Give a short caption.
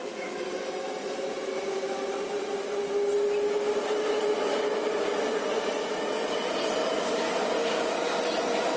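Metro train running through a tunnel.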